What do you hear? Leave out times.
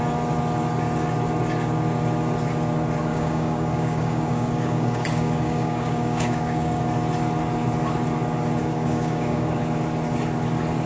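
Microwave oven running, a steady hum with several fixed pitches, as it heats plastisol clear coat; a few light clicks now and then.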